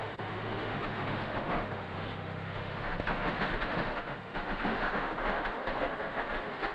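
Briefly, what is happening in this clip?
Small farm tractor's engine running as it pulls a wooden wagon along a gravel driveway.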